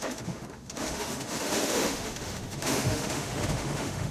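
Heavy rain pelting a car's roof and windows, heard from inside the cabin, like a car wash. The downpour eases slightly near the start and is heavier from about a second in.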